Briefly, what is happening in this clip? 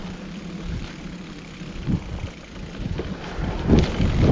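Mountain bike ridden down a wet, muddy trail.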